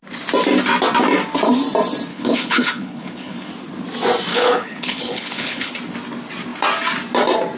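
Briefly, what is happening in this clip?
Stainless steel plates, bowl and sieve clattering and scraping against each other, with short ringing clinks in several bunches.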